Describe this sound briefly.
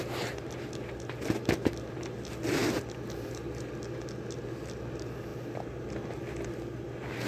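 A kitten shifting on a shirt and fleece blanket: a few short rustles and scrapes of fabric.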